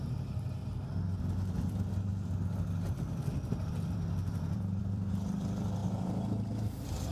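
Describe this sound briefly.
Scania 164L 580's 16-litre V8 diesel with a loud, deep open exhaust, heard from inside the cab as the truck drives at low speed. The engine note rises and falls several times as it pulls away and eases off, with a high whine rising and falling now and then and a few short hisses.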